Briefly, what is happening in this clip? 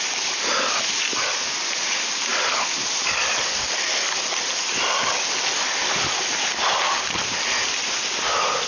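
Waterfall water rushing and spattering close to the microphone, with frequent short knocks and taps running through it.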